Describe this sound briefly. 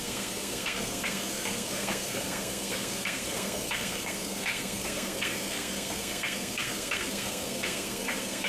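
Steady machinery drone with a constant low hum, as in a ship's engine room.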